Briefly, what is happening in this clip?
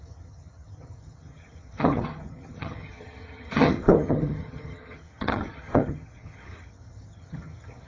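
Putter and golf balls knocking on an indoor putting mat.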